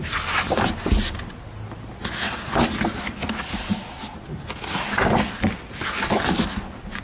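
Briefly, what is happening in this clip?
Paper pages of a printed art book being turned and handled by hand.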